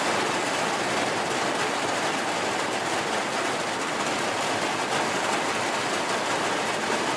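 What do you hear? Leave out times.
Heavy rain falling steadily, a loud, even, unbroken hiss of water.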